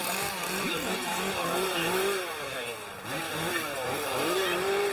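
A small engine revving up and down over and over, its pitch rising and falling in quick swoops.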